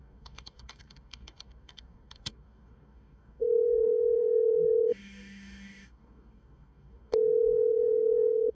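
A few light clicks, then a telephone call ringing out: a steady ringback tone about a second and a half long, followed by a shorter buzzing tone, repeated twice about four seconds apart.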